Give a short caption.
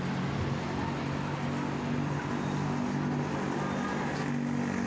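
Road traffic on a multi-lane boulevard: vehicles driving past.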